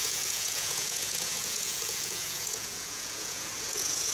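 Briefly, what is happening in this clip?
Model trains (a 115 series set and a KATO 285 series Sunrise Express) running on the track: a steady, high hissing rattle of wheels on rail and motors.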